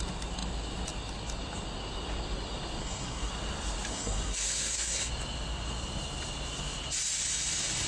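Small tank steam locomotive blowing off steam from its cylinder drain cocks as it moves off: two sudden loud hisses about two and a half seconds apart, the second longer and fading away.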